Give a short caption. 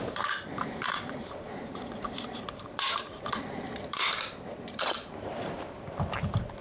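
Walther PDP pistol being field-stripped by hand: a dozen or so sharp metallic clicks and clacks of the slide and takedown parts at irregular intervals.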